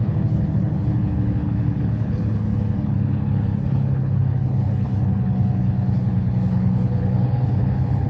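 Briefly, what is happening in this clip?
Mercedes-Benz Citaro bus engine heard from inside the passenger cabin near the rear, pulling the bus along with its note rising and dropping several times as the automatic gearbox changes gear.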